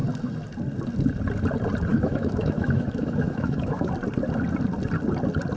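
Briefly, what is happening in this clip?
Muffled, churning rush of water as picked up by a camera held underwater.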